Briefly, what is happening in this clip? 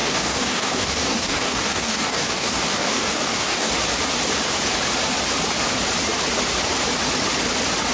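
Shallow forest stream flowing over rocks in small cascades: a steady, even rush of water.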